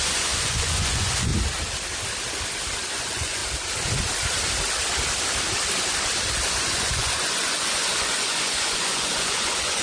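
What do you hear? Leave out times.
Tall waterfall, about 50 to 60 metres high, pouring down a rock face into a plunge pool: a steady, full rush of falling water.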